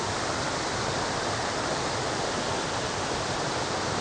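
Steady rushing of flowing water over rocks from a mountain stream or waterfall, an even, unbroken wash of noise.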